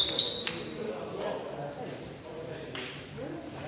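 A table tennis ball bouncing four quick times in the first second, each bounce a short high ping, followed by people talking in the hall.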